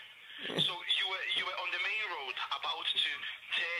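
Speech heard over a telephone line, thin and cut off above the middle of the voice's range; the words are not made out.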